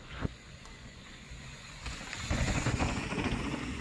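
Mountain bike rolling down a loose stony trail: tyre noise on gravel and rock with knocks and rattles, growing louder about two seconds in as the bike comes closer.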